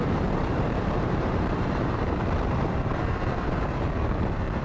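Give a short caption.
2021 Yamaha R1's crossplane inline-four with a full Akrapovic Evolution exhaust, heard onboard at speed under heavy wind rush.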